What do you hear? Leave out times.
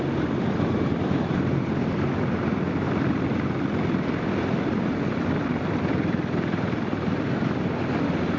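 Several CH-53E Super Stallion heavy-lift helicopters running on the ground with their rotors turning. A loud, steady, unbroken drone of rotor and turbine-engine noise, with a faint high whine over it.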